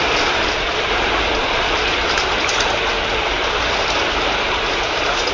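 Fast-flowing river water rushing over a shallow riffle, a steady, even rush. A few faint clicks come through near the middle and the end.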